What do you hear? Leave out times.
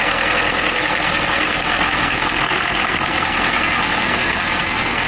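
1993 Ford F-350's engine running.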